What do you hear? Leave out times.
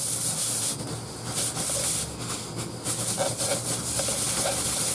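A cloth pad rubbing wax polish by hand over a wooden bowl's surface, in soft, irregular, scratchy wiping strokes. A faint steady low hum lies under it.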